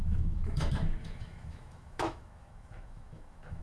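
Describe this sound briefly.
Microphone handling noise as a boom-mounted microphone is moved and adjusted.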